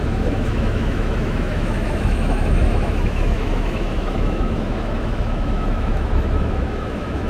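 Steady city street traffic heard from a moving bicycle, with a heavy, even rumble of wind on the microphone.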